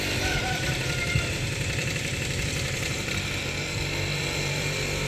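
A small engine idling steadily, with a short knock about a second in.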